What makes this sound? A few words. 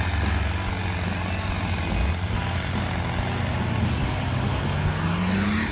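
car engine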